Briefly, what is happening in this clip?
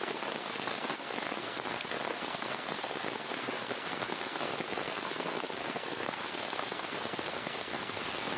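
Heavy rain pouring steadily onto trees and flooded ground, an unbroken hiss of rainfall.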